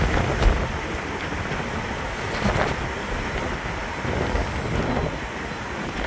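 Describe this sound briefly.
Wind buffeting the microphone over a low, steady rumble of ferry machinery.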